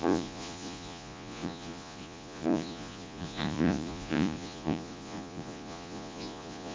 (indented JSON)
{
  "title": "North Hamarsland, Tingwall, Shetland Islands, UK - Listening to Pete Glanville's organic Shetland sheep entering their pen",
  "date": "2013-08-03 10:07:00",
  "description": "This is the sound of Pete Glanville bringing his small flock of Shetland sheep into their pen, and giving them some supplementary organic feed. You can hear in the recording the sheep munching their food and occasionally kicking the food trough, Pete talking to the sheep, and one of the sheep greedily eating its food so fast that it makes itself cough and splutter! It was a beautiful, sunny day when we made this recording, and Pete helped me immensely by explaining the schedule for the sheep, so that I could try to fit my recordings around their daily routine. Every day they come down to have their feed at around 10am, so I arrived just in time to record this. They are beautiful small short-tailed sheep, in many different colours, and Pete is one of several farmers who are pursuing an organic route for the rearing and processing of Shetland wool. Recorded with Audio Technica BP4029 and FOSTEX FR-2LE.",
  "latitude": "60.22",
  "longitude": "-1.21",
  "timezone": "Europe/London"
}